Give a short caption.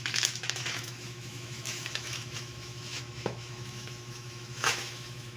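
Plastic packaging and bubble wrap crinkling and rustling in short bouts as a cardboard box of wet wipes is handled, with a few sharp clicks among them, over a steady low hum.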